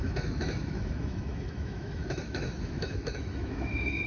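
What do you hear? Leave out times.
Freight cars rolling past: a steady low rumble of steel wheels on rail, with repeated clicks as the wheels cross rail joints.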